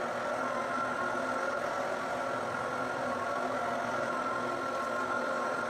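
Electric rotary floor buffer running steadily, a constant motor hum with a few steady tones as its pad scrubs a wet hardwood floor to lift old polish buildup.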